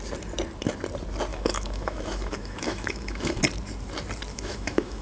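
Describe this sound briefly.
A person biting and chewing a mouthful of fresh peach, with many small sharp wet clicks and crunches from the mouth.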